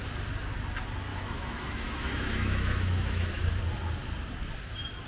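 Street traffic running steadily, with a motor vehicle passing close that is loudest about halfway through.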